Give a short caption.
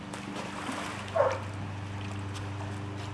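Steady low hum with a few faint, brief sounds over it.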